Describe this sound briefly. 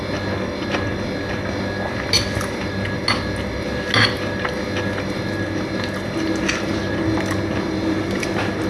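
Close-up chewing of noodles, with a few sharp clinks of a metal fork against a ceramic plate.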